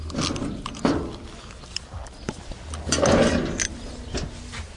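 A key turning in a heavy old padlock, with metal clicks and short scrapes, then a louder rattling scrape about three seconds in as the padlock is worked off the hasp of a steel gate.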